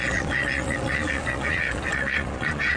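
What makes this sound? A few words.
duck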